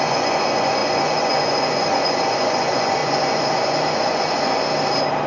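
Metal lathe running and cutting a chamfer on the end of a turning steel tube. A steady machine hum pulses gently, with a thin high whine over it that stops about five seconds in.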